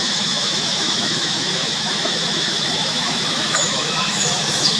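Steady outdoor forest ambience with a high, even hiss, and a few short high squeaks with one falling glide near the end.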